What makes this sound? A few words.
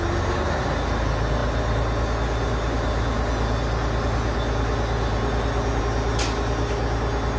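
engine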